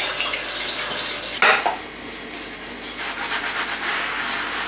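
Dishes being washed at a stainless steel sink: a bowl clatters sharply against stacked pots and dishes about one and a half seconds in, with water splashing and dripping around it.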